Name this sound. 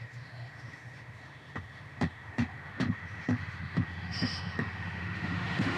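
tyre lever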